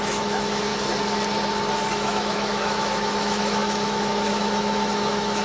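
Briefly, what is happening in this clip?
DR class 120 (M62 'Taigatrommel') diesel locomotive's Kolomna V12 two-stroke diesel engine running at high power with the locomotive held on its brakes: a loud, steady, unsilenced drone with a constant hum, slowly getting a little louder.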